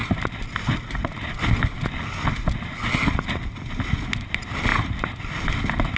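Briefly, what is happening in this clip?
Skis scraping and hissing over packed snow on a downhill run, with low wind rumble and scattered sharp clicks and knocks, heard through a body-strapped GoPro.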